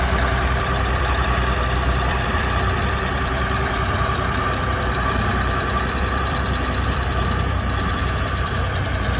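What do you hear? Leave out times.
Komatsu crawler bulldozer's diesel engine running steadily with a deep rumble.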